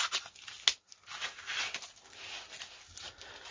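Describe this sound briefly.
Plastic packaging crinkling and tearing in short, irregular bursts as the replacement FEP film is unwrapped by gloved hands.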